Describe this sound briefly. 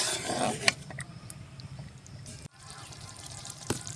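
A metal ladle stirring thick daal chana in a cooking pot, with irregular scrapes and clinks against the pot.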